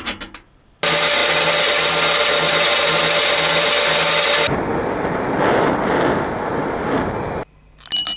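A small screw clicks into a lathe collet, then the lathe runs for about three and a half seconds with the screw spinning in it. A gas torch hisses for about three seconds as it heats the screw, then there is a brief sharp sizzle as the hot screw is dropped into a liquid bath.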